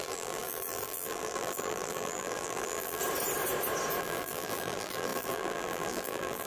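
Gas welding torch flame hissing steadily while welding a cast aluminium alloy part, with irregular small crackles and pops.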